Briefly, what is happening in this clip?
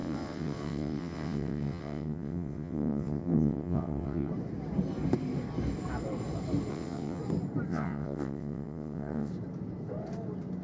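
Passenger train running, heard from inside the carriage: a steady rumble of wheels on the track, with people's voices in the background.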